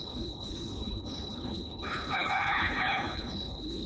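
A rooster crowing faintly, one crow about two seconds in that lasts just over a second, over a steady high-pitched background whine.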